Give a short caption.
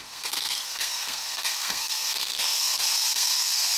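Compact electric steam mop hissing steadily as it puts out steam while it is pushed over a wooden floor, with scattered clicks.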